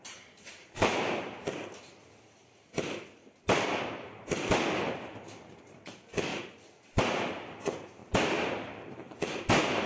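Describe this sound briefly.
Multi-shot sky shot fireworks cake firing in sequence.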